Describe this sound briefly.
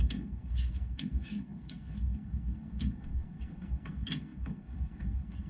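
Irregular light clicks and taps of hand tools and small metal parts being handled while fitting DRO mounting brackets to a lathe, over a low steady rumble.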